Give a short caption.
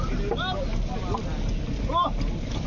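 Steady rumble of wind and sea around a fishing boat, with a few short shouts from the crew working the net and some faint clicks.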